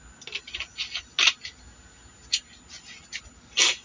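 A man drinking from a plastic soft-drink bottle: a few faint gulps and short clicks and rustles of the bottle being handled, with two louder ones about one and a half seconds in and near the end.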